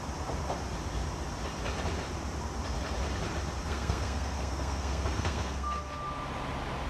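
Diesel train running on the station tracks, a steady low rumble with faint rail noise. About six seconds in the rumble drops away and a single chime note sounds.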